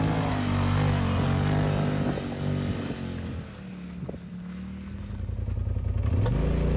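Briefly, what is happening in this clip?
2021 Polaris RZR Pro XP's turbocharged 925 cc twin-cylinder engine under throttle in low range on sand.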